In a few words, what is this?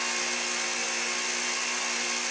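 air compressor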